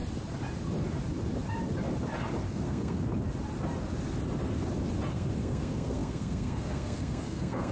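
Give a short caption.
A goods train of old wagons rolling slowly past: a steady rumble of wheels on the rails, with a few short clicks and squeaks from the running gear scattered through it.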